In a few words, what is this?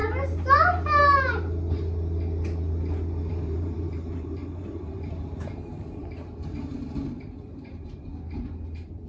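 tractor engine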